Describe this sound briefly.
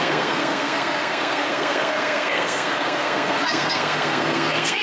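Tank engine running steadily as the tank drives, with scattered clanks.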